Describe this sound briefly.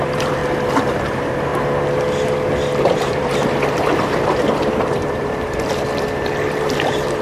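Ryobi Micro Power 500 spinning reel being cranked while a metal jig is worked, over a steady, even hum, with a few light clicks.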